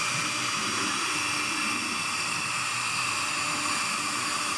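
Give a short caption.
CNC router spindle running steadily with a high whine while its tapered carving bit cuts a 3D relief into wood.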